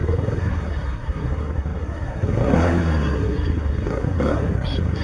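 Single-cylinder motorcycle engine, a Pulsar 180 bored up to 220 cc, running through an SC Project aftermarket exhaust with a loud, lumpy, pulsing note at low speed. About two seconds in it gets louder as the throttle is opened and the revs rise, then the revs rise again briefly.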